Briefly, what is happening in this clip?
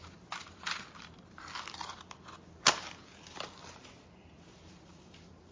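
A box of wooden matches being handled and opened, with rustling and small clicks.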